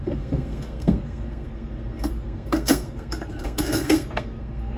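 Scattered light clicks and knocks, several of them at uneven intervals, over a steady low hum.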